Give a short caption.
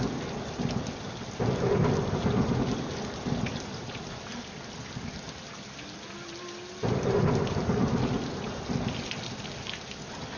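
Steady rain with rolling thunder.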